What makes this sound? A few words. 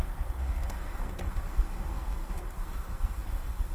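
screwdriver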